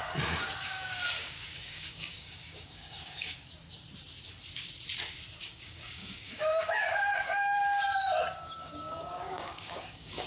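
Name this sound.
rooster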